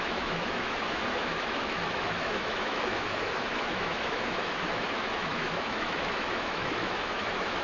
goebelsmühle, bridge, schlinder
Under a train bridge at the river Schlinder. The sound of the peaceful floating water. In the distance the sound of a lorry passing by.
Goebelsmühle, Brücke, Schlinder
Unter einer Zugbrücke am Fluss Schlinder. Das Geräusch des ruhig fließenden Wassers. In der Ferne fährt ein Lastwagen vorbei.
Goebelsmühle, pont, Schlinder
Sous un pont ferroviaire aux bords du fleuve Schlinder. Le bruit de l’eau qui s’écoule paisiblement. Dans le lointain, on entend un camion pass
Project - Klangraum Our - topographic field recordings, sound objects and social ambiences
8 August 2011, 19:24